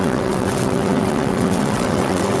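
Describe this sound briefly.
Mitsubishi Fuso Aero Star bus's engine drones steadily with road noise, heard from inside the cabin as the bus drives along.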